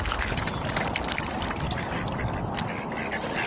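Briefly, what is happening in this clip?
Mute swans feeding at the water's edge: continuous water splashing and lapping as they dip their bills, with short bird calls now and then.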